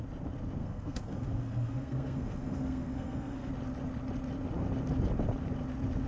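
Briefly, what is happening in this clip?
Mercury 150 Pro XS four-stroke outboard running steadily on a bass boat, with a constant engine tone, while wind rumbles on the microphone.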